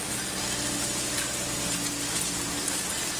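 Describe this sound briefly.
Liebherr R 950 demolition excavator's diesel engine running steadily under a continuous hiss, with scattered crackling and clattering of breaking concrete and falling debris.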